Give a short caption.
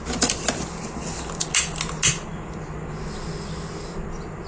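Sharp clicks and taps from small metal lighter parts and hand tools being handled.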